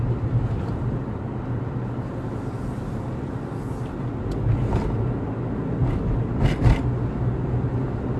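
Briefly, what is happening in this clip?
Car engine and tyre noise heard from inside the cabin while driving, a steady low hum.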